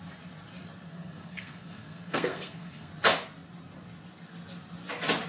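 A steady low hum with three short, noisy rustles from kitchen handling, about a second or two apart, the middle one the loudest.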